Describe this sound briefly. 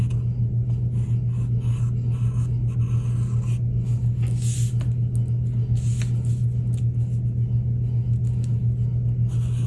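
Pencil scratching on paper while a cardboard stencil is traced, with light rustles and taps of the paper and card. A steady low hum runs underneath.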